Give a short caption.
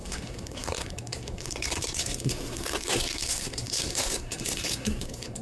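A Bowman baseball card pack's wrapper being torn open and crinkled.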